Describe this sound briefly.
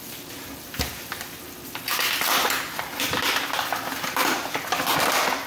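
Oil-and-flour roux sizzling quietly and steadily in a wok over low heat.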